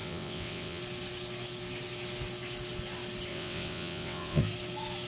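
Steady background hiss with a constant low hum, and a single dull thump a little under four and a half seconds in.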